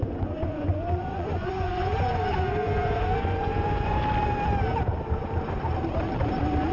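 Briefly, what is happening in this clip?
Electric brushless RC speedboats running on the water. Two motor whines at different pitches rise and fall with the throttle, over a steady low rumble.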